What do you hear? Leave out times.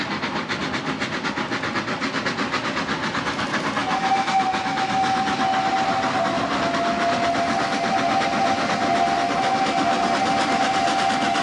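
Narrow-gauge freight train running, its wheels and wagons clattering steadily over the rails.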